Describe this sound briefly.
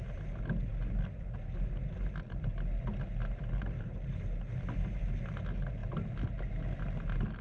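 Wind buffeting the microphone of a camera mounted on a hang glider's wing.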